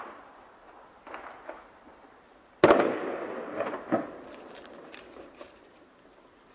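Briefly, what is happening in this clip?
Vogelschreck bird-scarer firework bangs.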